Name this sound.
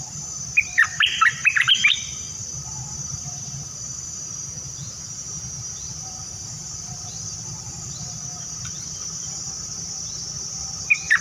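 bulbul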